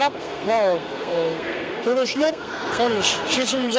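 Only speech: a man talking, over the steady background hubbub of a crowded hall.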